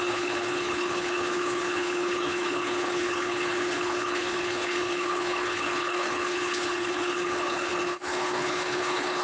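Drill press running together with its attached dust extractor: a steady machine drone with a constant hum. It breaks off for an instant about eight seconds in and then carries on the same.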